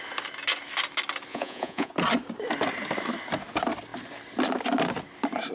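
Irregular plastic knocks, clatter and rubbing as a DeWalt wet/dry shop vac is opened and its filter head is handled.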